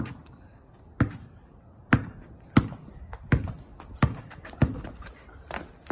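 A basketball bouncing on asphalt, about nine sharp bounces at roughly one a second as it is dribbled, with a short rustling stretch near the end.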